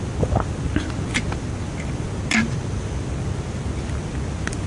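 A few faint clicks and taps as a small plastic remote control is handled, with one sharper click about two and a half seconds in.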